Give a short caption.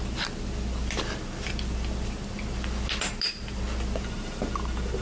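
Scattered light metal clinks and clicks, as of hand tools or engine parts being handled.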